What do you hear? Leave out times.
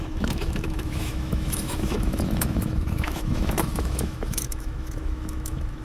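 Small metal clicks and jangling as a fish stringer's clip and cord are handled on a kayak deck, under a faint steady hum.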